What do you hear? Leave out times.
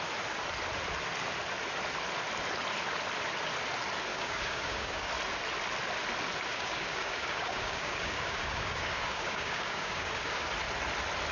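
Floodwater running with a steady rush.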